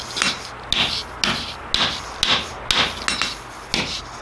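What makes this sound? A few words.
hammer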